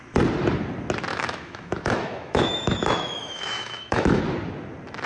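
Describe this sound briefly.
Fireworks going off in a rapid run of sharp bangs and pops.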